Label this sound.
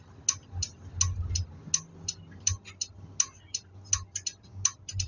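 turn signal relay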